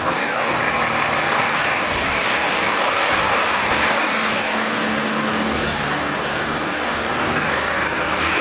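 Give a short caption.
A convoy of four-wheel-drive vehicles, Toyota Land Cruisers among them, driving slowly one after another along a muddy track, the engines running steadily as they pass.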